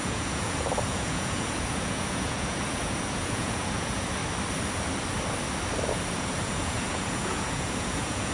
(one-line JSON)
{"title": "種瓜路桃米里, Puli Township, Taiwan - Frog Sound", "date": "2016-07-14 01:09:00", "description": "Stream, Frog Sound\nZoom H2n MS+XY", "latitude": "23.95", "longitude": "120.91", "altitude": "546", "timezone": "Asia/Taipei"}